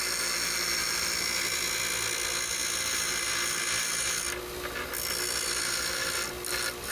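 Central Machinery 6-inch bench grinder's wheel grinding the tip off a wood screw held in vise grips: a steady grinding hiss over the motor's hum. About halfway through the screw is lifted off briefly and pressed back. Near the end it gets a few short touches before the wheel runs free.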